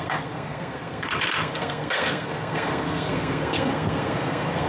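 Cookware clatter: three quick knocks of a wooden spatula tapped on a nonstick pan, then a stainless steel lid clattering as it is set onto the pan, with one loud clank about two seconds in and a lighter tap later. A steady hum runs underneath.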